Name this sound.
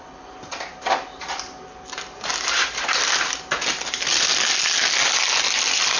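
plastic wrap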